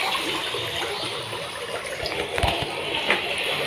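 Steady rushing water sound from underwater footage, an even hiss with two short low thumps in the second half.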